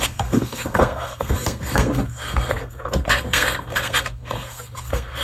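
Sheets of scrapbook paper rustling and sliding against one another as a stack is handled and shuffled, with irregular scrapes and a few sharper taps.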